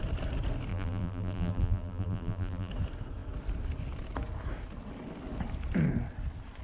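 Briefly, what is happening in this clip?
Mountain bike descending a dirt singletrack at speed: wind rushing over the camera microphone with the rumble and rattle of the bike over the trail, broken by occasional sharp knocks.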